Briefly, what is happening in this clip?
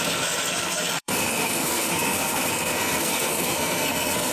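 Large lathe turning a long steel bar while a trepanning tool cuts a 10½-inch bore through it: a steady machine noise with a dense hiss and several steady tones.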